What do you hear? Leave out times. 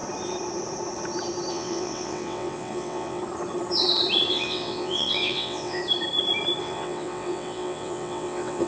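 Forest ambience: a songbird sings bouts of short chirping phrases, several times, over a steady high-pitched insect drone.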